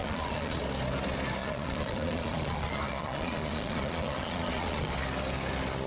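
Turbine-powered light helicopter running on the ground with its main rotor turning, giving a steady, unbroken engine and rotor noise.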